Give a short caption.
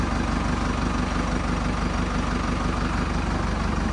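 A diesel engine idling steadily with an even low throb.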